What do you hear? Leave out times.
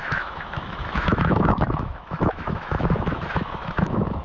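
Waterfall water rushing and wind buffeting the microphone, with irregular knocks and thumps throughout.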